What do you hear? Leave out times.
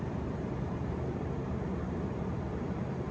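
Steady cabin noise inside an Embraer ERJ145 in flight: the even drone of its Rolls-Royce AE3007 turbofans mixed with rushing airflow, a deep rumble that does not change.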